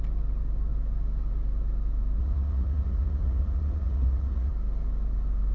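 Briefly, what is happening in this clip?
Steady low rumble of a 2004 Honda Accord heard inside its own cabin, the engine idling as the car waits and creeps slowly forward.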